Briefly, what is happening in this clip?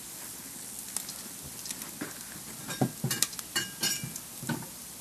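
Wood fire crackling and popping under a barbecue grill of ribs.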